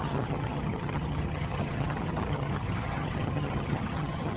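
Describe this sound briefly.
Steady rumble of a moving vehicle: engine and road noise heard while riding along.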